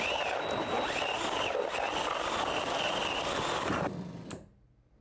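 Cordless drill driving a 4-inch hole saw through exterior wood siding, the motor whining and wavering in pitch under load as the saw cuts. It stops about four seconds in.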